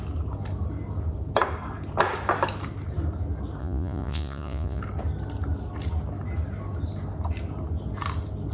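A person eating: wet chewing and mouth sounds with scattered short clicks, the loudest cluster about one and a half to two and a half seconds in, over a steady low hum.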